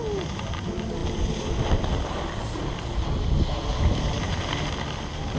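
Wind rushing over the camera microphone while skiing downhill, with the low rumble of buffeting and skis hissing over packed snow. A brief falling tone sounds right at the start.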